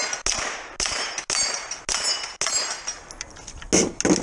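Pistol-caliber carbine firing at steel targets: six shots about half a second apart, each trailed by a high ring. After a pause of about a second, a quick cluster of sharp cracks and clatter near the end.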